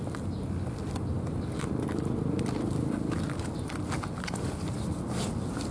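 A cat eating wet cat food from a plastic tray: irregular small chewing and smacking clicks over a steady low rumble.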